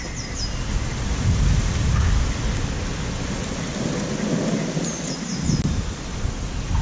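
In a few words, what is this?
kindling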